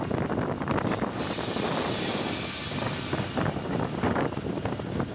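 An old GE diesel locomotive running along the track, heard from its front end with wind rushing over the microphone. About one and a half seconds in, a strong air hiss starts and lasts roughly two and a half seconds.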